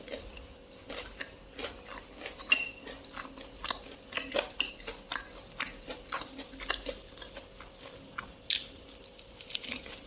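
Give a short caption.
Close-miked eating: repeated crunchy bites and chewing of fried chicken and other foods, with many sharp crunches and mouth sounds.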